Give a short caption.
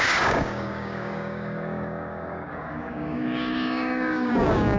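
Historic racing cars passing at full speed, four loud pass-bys.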